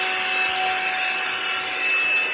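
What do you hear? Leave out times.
Handheld coating sprayer running steadily: a motor whine with several steady tones over the hiss of the spray.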